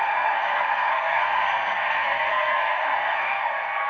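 Large arena crowd cheering loudly, swelling at the start and holding steady.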